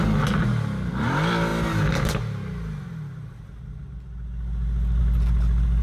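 Mercedes-AMG GT R's twin-turbo V8 revved twice while standing, each rev rising and falling in pitch with a sharp crack from the exhaust, then settling to a low steady idle.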